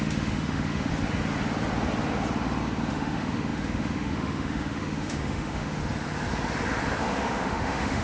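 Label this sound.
engine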